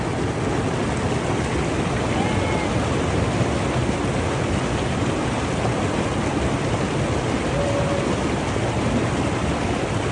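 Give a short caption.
Mountain creek rushing over rocks and small rapids: a steady, even rush of water.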